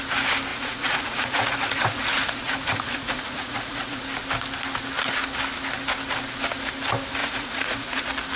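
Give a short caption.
A paper towel wiping and dabbing the wet solder side of a circuit board to dry it after a tap-water rinse: faint, irregular rustling and scratchy rubbing.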